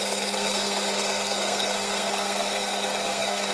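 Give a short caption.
Band saw running with a steady hum, its blade cutting through a wooden board fed by hand.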